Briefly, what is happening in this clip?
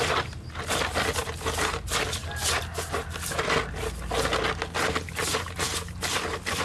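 Hands scrubbing a dead snake in a plastic basin of water.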